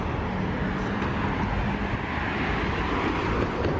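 Steady outdoor city noise: a constant rumble of road traffic.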